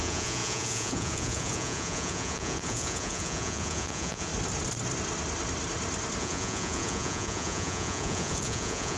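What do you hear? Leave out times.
A car driving, heard from inside the cabin with the sunroof open: steady engine and road noise mixed with air rushing through the roof opening, swelling a little now and then.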